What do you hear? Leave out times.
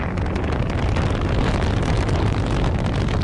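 Wind buffeting the microphone of a helmet-mounted camera as the skier runs downhill, mixed with skis sliding over snow.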